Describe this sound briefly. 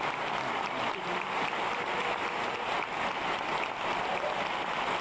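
Large audience applauding: many hands clapping together in a dense, steady wash that holds at the same level throughout.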